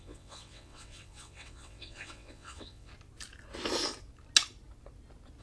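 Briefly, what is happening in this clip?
Close-up chewing and wet mouth sounds of someone eating buttered mussels.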